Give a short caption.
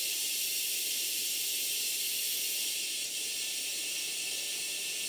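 Steam hissing steadily from a 5-inch gauge GWR 14XX live-steam model locomotive, its safety valve blowing off, with faint thin whistling tones over the hiss.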